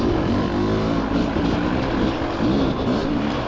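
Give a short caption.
Single-cylinder two-stroke engine of a KTM 300 XC-W dirt bike, heard from the bike itself as it is ridden, the pitch rising and falling repeatedly as the throttle is opened and closed.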